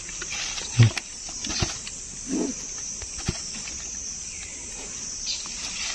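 Steady high-pitched chirring of crickets or other insects, with a few brief taps and rustles as small fish are shaken from a mesh net trap into a plastic bucket.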